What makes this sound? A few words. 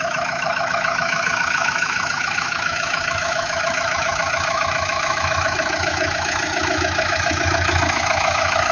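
tractor engine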